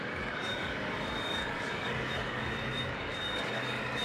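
Steady rush of wind on the microphone of a moving motorcycle, with the engine running underneath and a thin, steady high whine.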